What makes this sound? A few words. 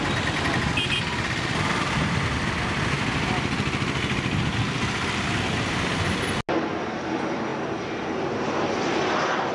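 traffic noise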